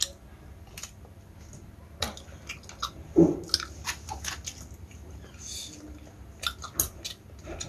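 A person chewing a chocolate bar with the mouth closed: faint, scattered wet smacks and small clicks, with a slightly louder smack about three and a half seconds in.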